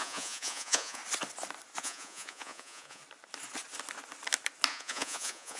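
Cloth rustling with scattered sharp plastic clicks: the fabric wind curtain of a snowmobile helmet being worked around the shell's rim and pressed into its clips.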